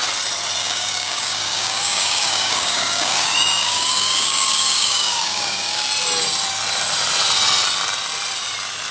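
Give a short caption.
Handheld electric drill spinning a sponge scrubbing pad over fabric sofa upholstery: a continuous motor whine whose pitch wavers up and down, over a steady scrubbing hiss of the pad on the cloth.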